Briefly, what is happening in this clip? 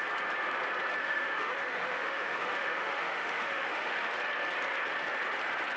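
O gauge model train running on the layout's track: a steady rolling rattle of wheels on rail with a steady high whine from the motor and gears.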